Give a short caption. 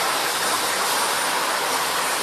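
Aquarium aeration: air bubbling up from an air stone through the tank water, a steady rushing noise without a break.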